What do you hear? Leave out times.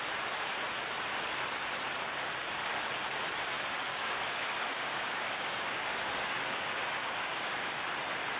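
Heavy rain falling steadily on tiled rooftops, a dense, even hiss.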